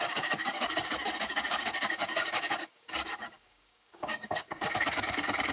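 Chef's knife quickly slicing red chili peppers on a plastic cutting board: a fast run of blade taps against the board, broken by a pause of about a second midway.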